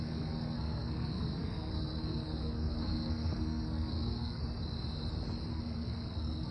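Mooney M20J's four-cylinder Lycoming engine and propeller giving a distant, steady drone, a low hum with a few faint held tones that fade slightly near the end.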